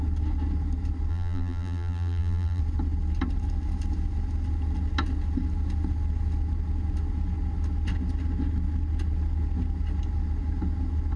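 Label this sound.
boat engine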